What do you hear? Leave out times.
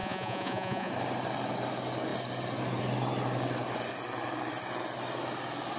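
Diesel engine of a Fiat 1880 DT pulling tractor running hard under full load as it drags the weight sled.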